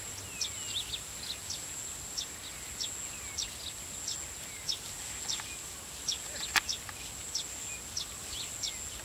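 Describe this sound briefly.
Rural field ambience.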